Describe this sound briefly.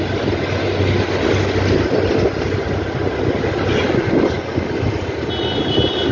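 Road traffic heard from a moving vehicle: steady engine and tyre noise.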